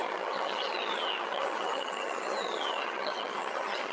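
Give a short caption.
Wild birds calling in the bush.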